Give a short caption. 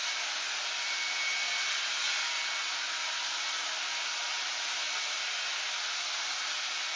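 Corded hot-air brush, a hair dryer with a round brush head, blowing air steadily as it is worked through hair.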